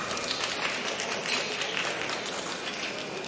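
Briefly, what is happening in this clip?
Echoing fencing-hall din: épée blades clinking and ringing in short, irregular strikes from bouts on several pistes.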